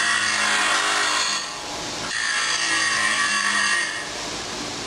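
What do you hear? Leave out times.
An 8-inch bench grinder's wheel grinding the square corners off a steel plate, a harsh, steady grinding in long passes.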